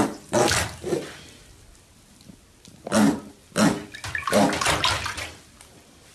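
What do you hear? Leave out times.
Baby pig splashing about in a tub of shallow water: short, irregular splashes and sloshes with brief pauses between them.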